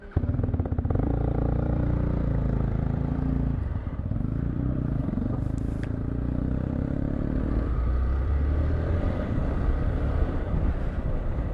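Motorcycle engine running and pulling away, coming in suddenly about half a second in, with its pitch rising and falling as the revs change.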